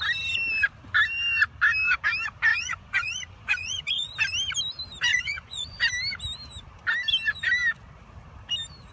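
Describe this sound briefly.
Ring-billed gulls calling over food.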